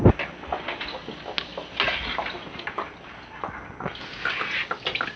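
Water splashing and dripping in a plastic bucket as a small aquarium net is dipped in to scoop out fish, with scattered small clicks and a busier stretch of splashing about three and a half seconds in. A few sharp knocks open it, the loudest sounds here.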